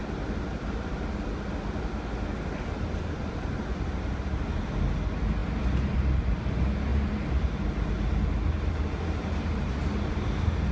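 Mercedes-Benz OC500LE city bus heard from inside the passenger saloon: its OM457hLA diesel engine and drivetrain run with a steady low rumble under road noise, growing louder about halfway through.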